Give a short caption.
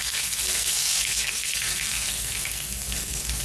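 Hot shallow oil sizzling and crackling around a pan-fried sea bass fillet as it is lifted out of the frying pan with a slotted spatula. With the heat turned off.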